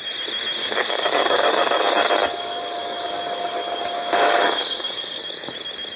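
PNI 6500 CB radio on an open channel giving out band static, with a steady high-pitched whistle over it throughout. The static comes and goes, and a second, lower whistle sounds for about two seconds in the middle.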